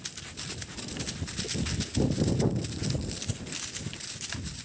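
Small horse running over dry field stubble: uneven hoofbeat thuds with jolting noise from the rider's handheld phone, loudest about two seconds in.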